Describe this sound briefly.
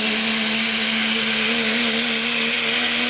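Dodge Ram pickup's turbocharged diesel engine held at high revs under full load, pulling the sled, with a high turbo whistle over the steady engine tone.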